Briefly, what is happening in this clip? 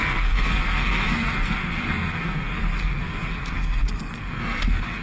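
Wind rushing over a helmet-mounted action camera's microphone, with the rumble of a downhill mountain bike's tyres on loose gravel and scattered knocks as the bike hits rocks.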